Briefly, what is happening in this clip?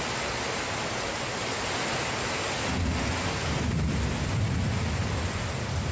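Steady heavy rain with deep rolls of thunder.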